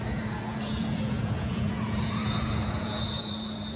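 Basketball game in a gym: a ball bouncing on the court amid the general rumble of play, over a steady low hum. A faint high squeak-like tone comes in about two seconds in and is strongest around three seconds.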